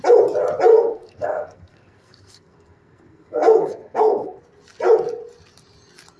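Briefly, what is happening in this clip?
A dog barking in two bursts.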